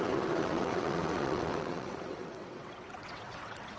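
A steady rushing noise, a vehicle or location ambience, that fades away over the second half, with a few faint short high chirps near the end.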